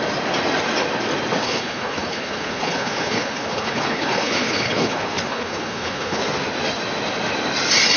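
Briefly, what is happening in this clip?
Double-stack intermodal well cars rolling past close by, a steady rumble with wheels clacking over the rail joints.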